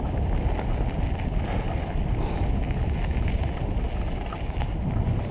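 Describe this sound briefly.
Mountain bike rolling along a dirt trail: steady wind buffeting the microphone and tyre rumble, with a few sharp clicks and knocks from the bike over bumps.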